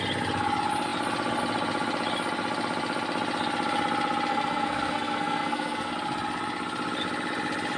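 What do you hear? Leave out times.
3 hp electric air compressor with a twin-cylinder pump running steadily, giving a constant mechanical hum.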